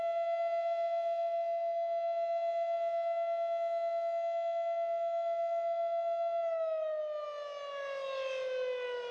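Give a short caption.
Federal Signal Model 5B electromechanical fire siren sounding its test.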